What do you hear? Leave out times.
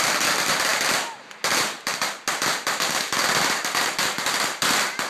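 A long string of firecrackers going off in a rapid, continuous crackle of pops.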